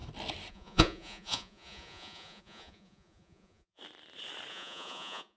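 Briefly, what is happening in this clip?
A quick run of close-up kitchen preparation sounds.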